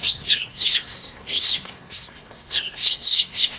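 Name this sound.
sparrow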